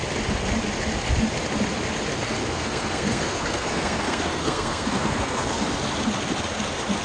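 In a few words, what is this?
waterfall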